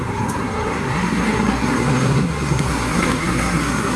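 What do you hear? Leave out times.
Articulated Mercedes-Benz Conecto G city bus pulling away from a stop and driving past close by.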